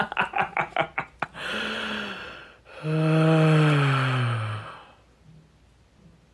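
A man laughing in quick, even bursts about eight a second, then a breathy gasp, then a long voiced exhale that falls steadily in pitch like a drawn-out sigh; it stops about four and a half seconds in.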